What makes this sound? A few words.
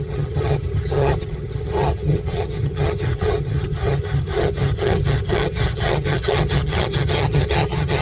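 scrub brush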